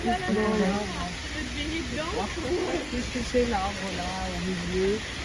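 Steady rain falling on a pond and garden foliage, an even hiss, with voices talking over it throughout.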